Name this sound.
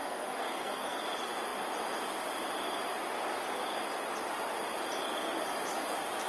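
insects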